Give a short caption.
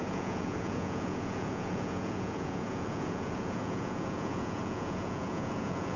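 A truck driving at a steady speed on the highway: the engine drones evenly under a constant rush of road and wind noise.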